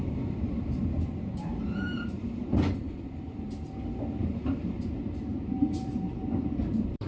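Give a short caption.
Economy passenger coaches rolling past on the adjacent track: a steady rumble of steel wheels on rail.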